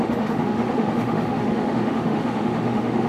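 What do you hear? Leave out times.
A steady mechanical hum made of several constant tones, with a few light knocks.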